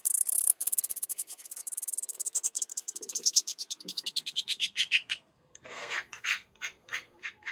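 Metal palette knife scraping and mixing thick paint on a palette: a run of very rapid scraping strokes, then after a short pause slower separate strokes about three a second.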